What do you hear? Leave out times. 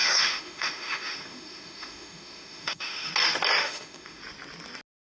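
Scissors snipping through the skin of a slime-filled ball.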